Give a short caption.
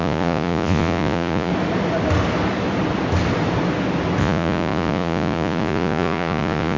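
Basketball hall during a free-throw stoppage: a basketball bouncing a few separate times on the hardwood court, with short high sneaker squeaks, over a steady hall hum and voices.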